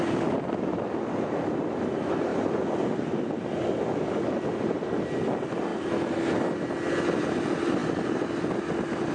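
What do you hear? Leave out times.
Longtail boat's engine running steadily under way over a rush of wind and water.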